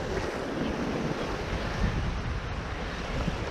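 Ocean surf breaking and washing over a rock ledge, a continuous rushing wash, with wind buffeting the microphone and adding a low rumble.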